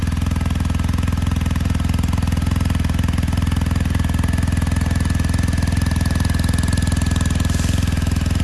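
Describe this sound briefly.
BMW R1250GS's 1254 cc boxer-twin engine idling steadily and loudly, just started after an ACF50 anti-corrosion treatment so that the excess spray burns off the hot engine and exhaust.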